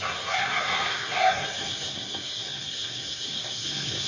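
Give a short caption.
Steady high-pitched insect chirring.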